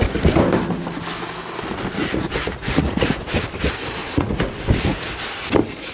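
Cardboard box and styrofoam packaging being handled: irregular knocks, scrapes and rustles as the box is opened and the foam packing block is lifted out.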